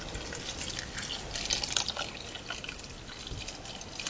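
Cold water pouring from a plastic pitcher into a steel pot of salted, chopped vegetables, covering them, a little louder about one and a half to two seconds in.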